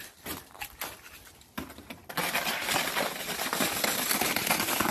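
A hard plastic disc knocking and scraping over crusted snow and ice as a dog pushes it along: a few separate knocks, then a continuous loud grating scrape from about two seconds in.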